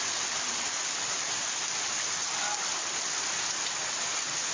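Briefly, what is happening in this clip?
Heavy rain falling in a steady, dense hiss.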